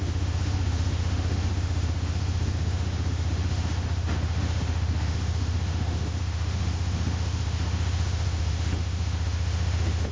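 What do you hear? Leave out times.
Small riverboat's engine running steadily at cruising speed: a loud low drone.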